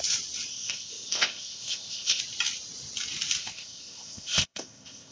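Knife sawing through a toasted bread sandwich: faint, irregular crisp scrapes and crunches of the crust.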